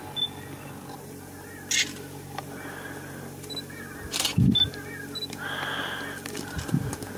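Camera shutter clicking several times, a second or more apart, with a low thump about halfway through.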